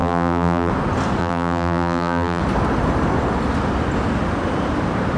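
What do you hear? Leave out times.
Steady low rumble of motor traffic.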